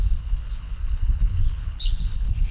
National Chi Nan University, Puli Township - Under the tree
Under the tree, Bird calls, Insect sounds
Puli Township, Nantou County, Taiwan, 30 April 2015